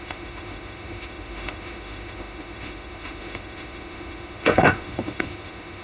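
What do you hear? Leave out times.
A large knife chopping slices off an eggplant onto a wooden chopping board: sharp, irregular knocks of the blade hitting the board.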